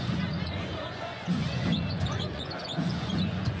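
Basketball-arena crowd noise with a basketball being dribbled on the hardwood court and short high squeaks of sneakers.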